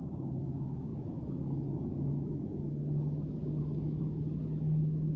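A motor vehicle's engine hum over a low rumble, the hum rising in pitch in a few steps and loudest near the end.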